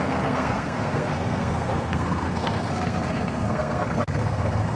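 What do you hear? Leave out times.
Drag-race launch: a pickup truck and a car leave the starting line at full throttle, engines rising in pitch as they pull away down the strip. Later a car engine runs steadily at low revs.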